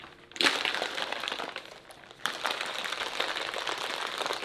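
Ice cubes rattling in a plastic shaker bottle as a drink is shaken hard. The shaking starts about half a second in, pauses briefly just after two seconds, then starts again.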